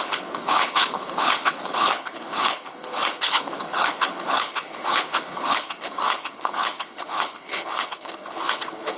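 Chef's knife slicing a carrot into thin rounds on a plastic cutting board: a sharp chop each time the blade meets the board, about three to four a second.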